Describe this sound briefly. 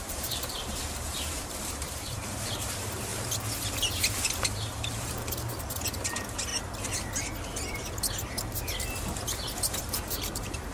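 Chickens clucking and small birds chirping now and then, over dry straw rustling with many short crackles.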